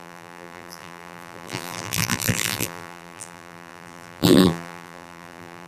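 A quick burst of typing on a computer keyboard about two seconds in, with a few faint clicks around it, then a single short, loud cough about four and a half seconds in.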